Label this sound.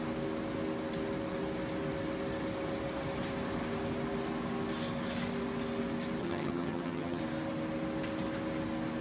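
packaging machine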